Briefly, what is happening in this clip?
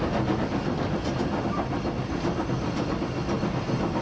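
Cab sound of a 1937 Hunslet industrial steam locomotive working hard on the move: steady steam hiss mixed with the running of the engine and the clatter of the wheels on the rails.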